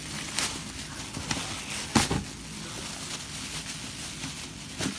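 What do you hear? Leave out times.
A plastic mailer bag and a thin plastic bag crinkling and rustling as they are unwrapped by hand, with irregular sharp crackles.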